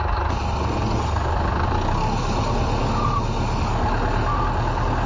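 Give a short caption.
Ursus C-4011 tractor's diesel engine running steadily and loudly, its low exhaust pulsing even throughout.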